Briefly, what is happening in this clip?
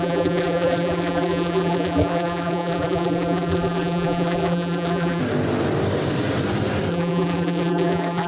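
A field of open-wheel dirt-track race cars running laps, their engines loud and continuous as the pack circles the oval.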